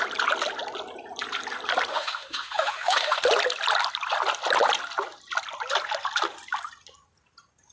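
Shallow stream water splashing and sloshing, churned by a person wading and working his hands in it. The splashes come in irregular bursts and die away about six and a half seconds in.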